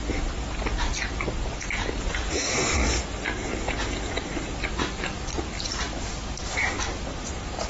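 A person chewing and biting a slice of homemade ham-and-cheese pizza, with faint scattered mouth clicks and smacks and one louder burst of noise about two and a half seconds in.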